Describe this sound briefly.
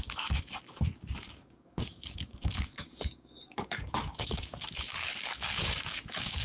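Plastic courier wrapping being cut and torn open by hand.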